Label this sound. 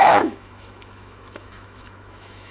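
human voice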